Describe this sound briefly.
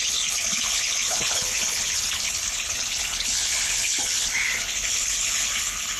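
Tangra fish pieces frying in hot mustard oil in a wok.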